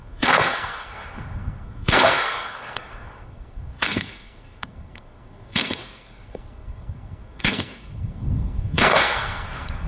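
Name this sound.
suppressed pistol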